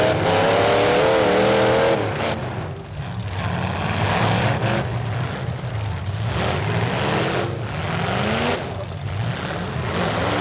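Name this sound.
truck engine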